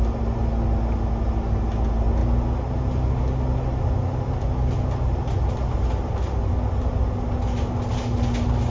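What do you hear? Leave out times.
Alexander Dennis Enviro500 double-decker bus in motion, heard from inside.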